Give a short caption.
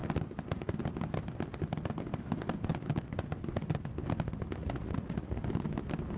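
Aerial firework shells bursting in a continuous rapid barrage.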